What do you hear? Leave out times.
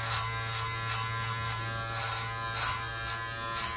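Brio Beardscape beard trimmer running with no guard, a steady electric buzz with many short crackles as its blade cuts through beard hair under the chin and along the neck.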